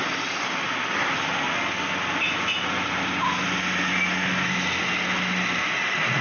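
Motor-driven wood lathe spinning a large wooden vessel while a hand-held gouge cuts its outside: a steady scraping of the cut over the machine's low hum.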